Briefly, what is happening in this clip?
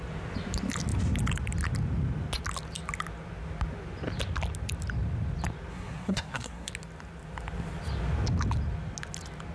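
Close-up kissing and lip-smacking right on a microphone grille: a steady stream of wet clicks and smacks.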